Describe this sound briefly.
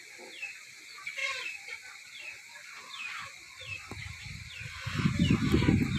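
Heritage-breed chickens clucking and calling throughout.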